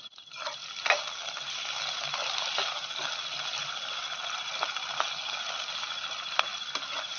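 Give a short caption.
Steady high-pitched trill of night insects, with scattered light clicks and taps from handling.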